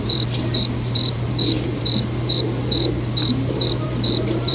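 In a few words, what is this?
cricket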